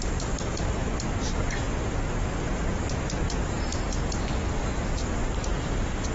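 Light clicks from a computer mouse, in several quick runs of a few clicks each, over a faint steady background hiss.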